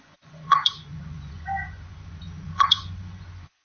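Two sharp pops about two seconds apart, each followed at once by a smaller click, over a low steady hum that cuts off shortly before the end.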